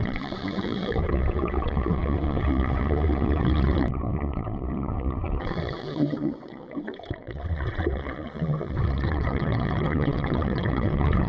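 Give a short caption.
Underwater sound of scuba regulators and exhaled bubbles: a continuous gurgling, bubbling rush.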